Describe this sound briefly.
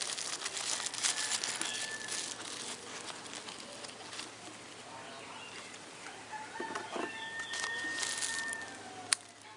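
Clear plastic grafting tape crinkling and rustling as it is wrapped and tied around a graft union, while a rooster crows faintly a few times.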